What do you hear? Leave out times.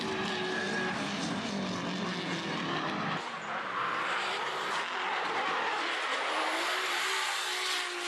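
Drift cars at high revs with tires squealing, the engine note wavering as the throttle is worked.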